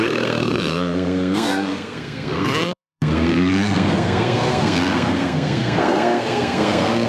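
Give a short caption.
Several motocross bikes racing on the track, their engines revving up and falling back again and again as they work through the gears.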